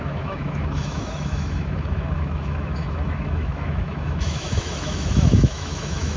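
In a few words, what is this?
train engine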